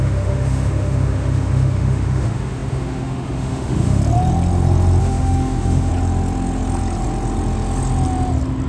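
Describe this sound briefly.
Boat engines running steadily: a catamaran motoring on its one working engine, with an outboard-powered dinghy alongside.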